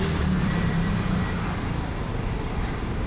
Kailan Rd., Toucheng Township - soundwalk
Walking through the streets in different, Traditional market town, Very hot weather, Traffic Sound
7 July, ~10:00